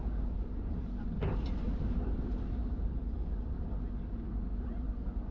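Running noise inside a train carriage: a steady low rumble, with a single sharp clunk about one and a half seconds in.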